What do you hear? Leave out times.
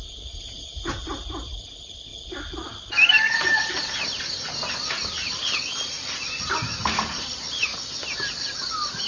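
Outdoor rural ambience: a steady high-pitched insect drone with scattered bird chirps.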